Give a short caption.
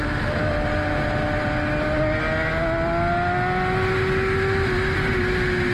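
2012 Kawasaki ZX-6R inline-four engine breathing through an M4 Tech 1 aftermarket exhaust, cruising at part throttle. Its pitch drifts slowly up and down with road speed, with a few brief flicks, over a steady rush of wind noise.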